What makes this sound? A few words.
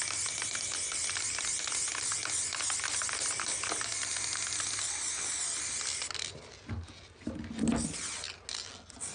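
spray can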